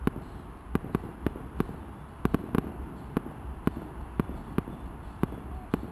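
Aerial firework shells bursting: an irregular string of sharp bangs, about two to three a second.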